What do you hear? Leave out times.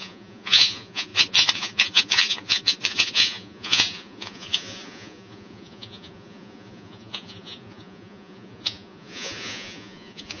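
Small 3D-printed plastic ratchet screwdriver clicking as its ratchet is worked.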